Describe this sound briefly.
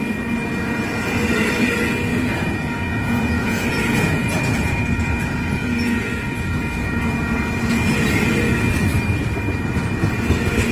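Double-stack intermodal freight train rolling past.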